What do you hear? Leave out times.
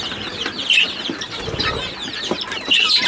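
Pekin bantam chicks scratching and pecking in a tray of chick crumb: repeated bursts of rapid scratching and rattling of the feed.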